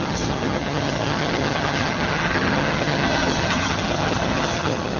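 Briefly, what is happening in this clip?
Double-stack intermodal freight train's well cars rolling past, a steady loud rush of steel wheels on the rails.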